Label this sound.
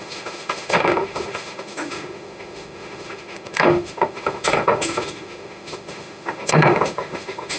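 kitchen utensils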